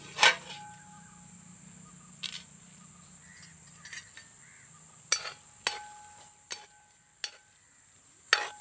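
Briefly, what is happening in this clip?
Metal ladle clinking and scraping against a large metal cooking pot as a thick squid roast is stirred.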